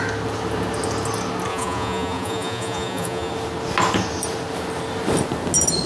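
Stainless-steel kitchenware clinking lightly, once about two-thirds in and a few quick times near the end, as a steel cup and mixer jar are handled beside a steel strainer and bowl. Between the clinks, a faint wet trickle of ground pearl millet batter straining through the mesh over a steady low hum.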